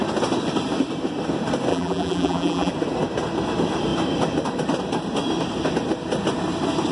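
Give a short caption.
Freight cars of a passing Norfolk Southern train rolling by on the rails.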